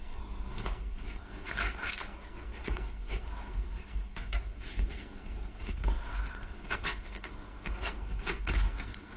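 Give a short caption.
Small clicks, scrapes and rustles of fingers working the ends of thin insulated wires on an actuator motor's cable.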